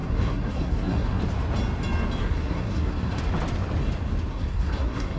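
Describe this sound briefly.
Autorack freight cars rolling slowly past close by: a steady rumble of steel wheels on the rails, with scattered clicks and short high-pitched squeals.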